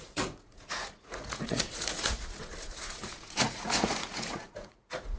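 Plastic shrink-wrap crinkling and tearing as it is pulled off a cardboard trading-card box, in an uneven run of crackly rustles.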